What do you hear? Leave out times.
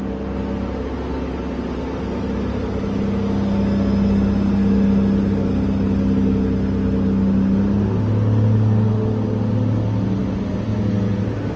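State Railway of Thailand air-conditioned diesel railcar set running at a station with a steady rumble of wheels and engines.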